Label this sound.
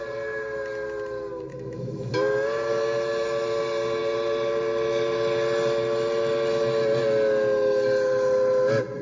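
train whistle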